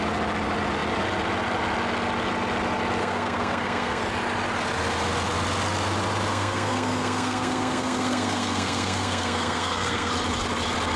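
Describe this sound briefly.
Heavy off-road trial trucks' diesel engines running and revving hard as they churn through mud, their pitch rising and falling.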